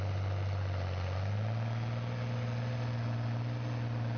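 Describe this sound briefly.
Farm-stock diesel tractor pulling a weight-transfer sled under full load, its engine running at a steady high speed.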